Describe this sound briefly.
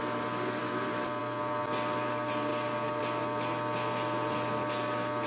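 Metal lathe running at speed, a steady whine with several fixed tones over a hiss, while the tool cuts a spinning fitting held in the chuck.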